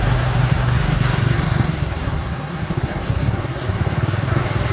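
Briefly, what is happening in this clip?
Motorcycle engine of a sidecar taxi (saleng), heard from the sidecar seat, running steadily at cruising speed.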